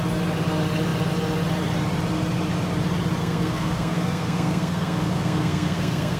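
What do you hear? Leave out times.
Tractor engine and pull-type forage harvester running steadily under load, chopping standing corn and blowing it into the wagon: a constant loud drone with an even mechanical rush.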